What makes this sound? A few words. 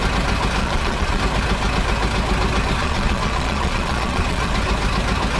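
bus engine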